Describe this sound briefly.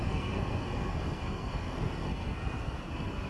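Yamaha XT 500's air-cooled single-cylinder four-stroke engine pulling the bike along a climbing road.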